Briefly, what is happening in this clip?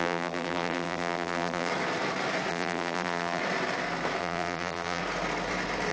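Automatic wall rendering machine running steadily as its trowel carriage climbs the mast, spreading mortar on the wall.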